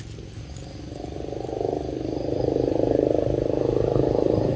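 Long-tailed macaque making a low, rough, rapidly pulsing croaky sound over a mango, starting about a second in and growing louder toward the end.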